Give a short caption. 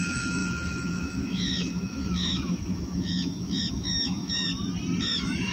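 Radio-controlled model airplane engine whining in flight at a distance, its pitch gliding up and down as it manoeuvres.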